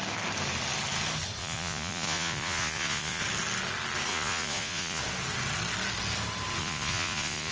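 Engines of several demolition derby pickup trucks revving hard and changing pitch as they drive around the dirt arena, loud and continuous.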